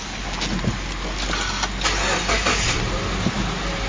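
Subaru Legacy 2.5i's EJ25 flat-four engine being started: the starter cranks and the engine catches about two seconds in, then runs at a steady idle.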